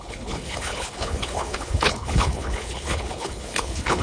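Kayak paddle working the river: faint, irregular splashes and drips of water as the blades dip, over a low rumble.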